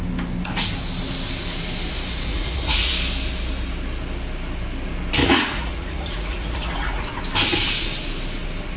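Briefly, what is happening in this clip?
Metro-North M7 railcar toilet flushing.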